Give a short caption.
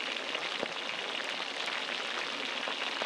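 Food frying in hot oil.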